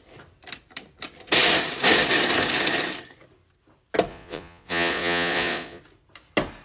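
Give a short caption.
Small electric food chopper pulsed in short bursts to grind vanilla wafers into coarse crumbs.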